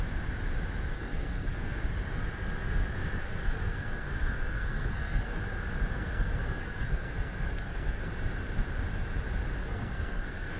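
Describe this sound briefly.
A moving vehicle heard during a ride: a steady engine and road drone with a constant high hum, overlaid by heavy wind rumble buffeting the microphone.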